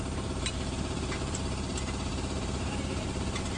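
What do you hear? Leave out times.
A steady engine-like mechanical drone, with scattered light metallic clicks and taps as a brake caliper and pads are handled.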